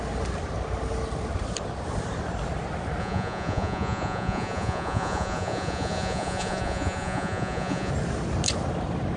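Steady low outdoor rumble, like distant road traffic, with a single sharp click about eight seconds in.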